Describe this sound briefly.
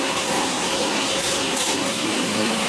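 Hoover upright vacuum cleaner running steadily over a shag rug.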